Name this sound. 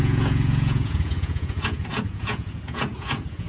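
engine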